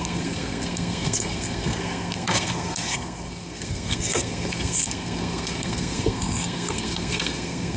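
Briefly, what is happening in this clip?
Green bamboo poles knocking and clicking against each other and against a wooden tabletop as they are handled while tarred twine is wrapped around them in a lashing. A dozen or so short sharp knocks come at irregular intervals over a faint steady hum.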